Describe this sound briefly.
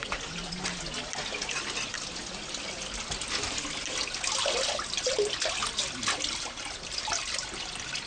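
Rustling, crackling handling noise of a phone microphone rubbing against clothing as its wearer moves, with scattered small clicks.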